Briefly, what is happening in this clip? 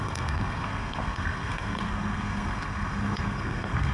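Steady low hum of electric locomotives standing in a depot, with scattered faint clicks.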